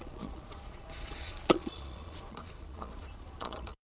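Outdoor ambience with a steady low rumble and a few small clicks and knocks, the loudest a single sharp click a little under two seconds in. The sound cuts out briefly near the end.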